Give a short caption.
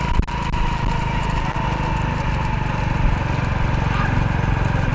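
Motor vehicle engine running steadily, with a faint whine that sinks slowly in pitch.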